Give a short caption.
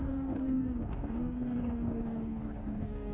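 2014 Triumph Daytona 675R's inline three-cylinder engine running hard on track, its note rising and falling with the throttle and dipping briefly several times at gear changes, over a steady rush of wind noise.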